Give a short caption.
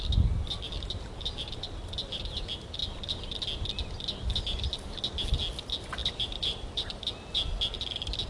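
A steady chorus of rapid, high-pitched chirping calls from small pond-edge animals, running without a break.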